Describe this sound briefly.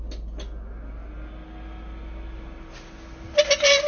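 Open desktop PC running on a replacement power supply.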